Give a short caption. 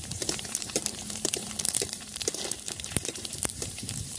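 Pani puri deep-frying in hot oil in an aluminium kadai.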